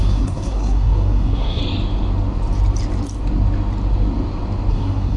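Vinegar poured from a plastic bottle onto vegetables in an aluminium pot: a steady liquid trickle and splash.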